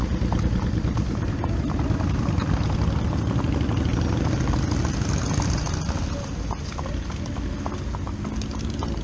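Horses' hooves clip-clopping on an asphalt street, a quick, irregular run of clicks, under a heavy, steady low rumble.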